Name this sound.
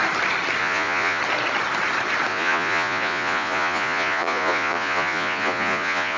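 applause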